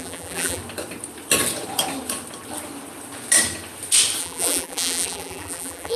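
Steel ladle clinking against the rim and sides of a steel cooking pot while food is stirred: a few sharp metallic knocks with a short ring, about four over the stretch.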